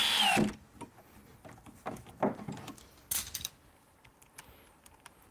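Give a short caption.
Festool cordless drill driving a pocket-hole screw into plywood.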